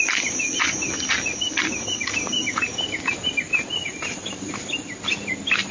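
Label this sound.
footsteps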